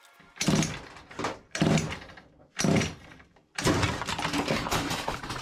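Small two-stroke engine being pull-started with its carburettor freshly cleaned of a blockage: three short bursts as it fires on the pulls, then it catches a little over three seconds in and keeps running.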